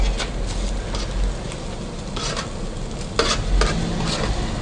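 Sliced doner meat and vegetables sizzling in the steel pan under the spit, with scrapes and clinks of a metal utensil stirring and scooping them, the clearest a few in the second half.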